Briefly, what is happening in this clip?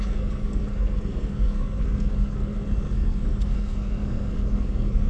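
Jeep engine running steadily while driving a rough 4x4 trail, with a low rumble and scattered knocks and rattles from the bumpy ground.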